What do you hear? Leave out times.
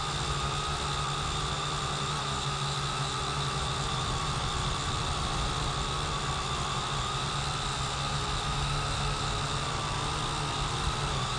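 Quadcopter drone's electric motors and propellers whining steadily as it climbs and hovers, heard loud and close from the camera carried on the drone, the pitch wavering slightly.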